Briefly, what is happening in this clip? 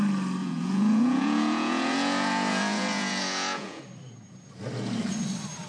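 Off-road buggy engine revving hard as the buggy climbs a sand hill.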